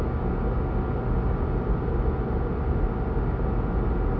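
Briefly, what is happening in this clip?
A steady mechanical hum and hiss, even throughout, with a few faint steady tones in it; no distinct handling sounds stand out.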